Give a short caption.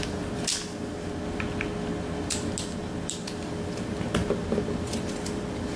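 Small metal clicks and taps from handling a Zippo lighter: a screwdriver turning the flat filler screw back into the insert.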